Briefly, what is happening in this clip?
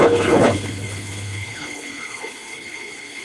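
Fagor front-loading washing machine running, its drum full of washing-up-liquid suds.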